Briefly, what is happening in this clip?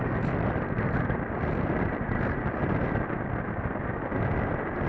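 Airflow and motor noise of a Dynam Hawk Sky electric RC plane in flight, picked up by its onboard camera: a loud, steady rush of wind over the microphone with little change in level.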